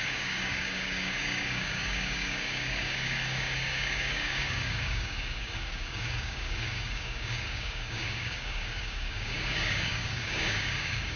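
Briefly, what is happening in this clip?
Suzuki TU250X's 250 cc single-cylinder engine and exhaust running under way, with the throttle opened and closed.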